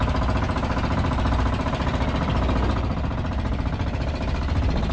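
Engine of a motorized outrigger bangka running steadily under way: a loud, fast, even chugging.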